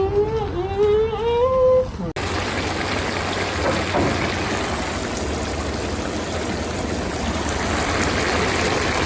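A child's drawn-out vocal sound rising in pitch for about two seconds. It cuts off, followed by the steady hissing sizzle of a large pot of meat, rice, carrots and raisins cooking hard over high heat and giving off steam.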